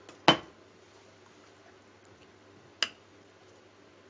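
Two sharp clinks of kitchen utensils and bowls knocking together: a loud one about half a second in and a lighter one about three seconds in, over a faint low hum.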